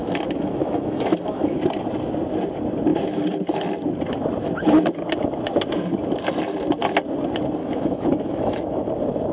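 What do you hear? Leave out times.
Fireball dinghy's hull driving through choppy waves at speed: a steady rush of water and wind, broken by frequent irregular knocks and slaps as waves and spray strike the hull.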